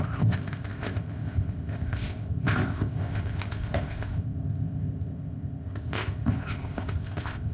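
Stiff illustration postcards being picked up, slid and shuffled by hand: light paper rustling with a few sharp card flicks, the loudest about two seconds in.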